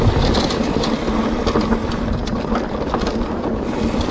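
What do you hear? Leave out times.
Mountain bike rolling fast over dirt and rock: continuous tyre rumble and clattering of the bike over bumps, with wind buffeting the microphone.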